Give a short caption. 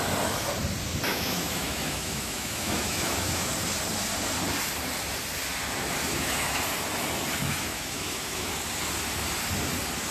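High-pressure washer jet spraying water onto a car's tyre, wheel arch and bumper and the muddy ground beside it: a steady hiss of spray.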